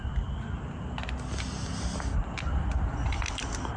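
Low, steady rumble of traffic on a nearby busy highway, with a few faint clicks scattered through it.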